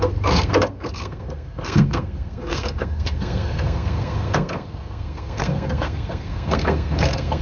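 Socket ratchet wrench clicking in short irregular bursts as it is swung back and forth on an engine mount bolt, with a few sharper metallic knocks.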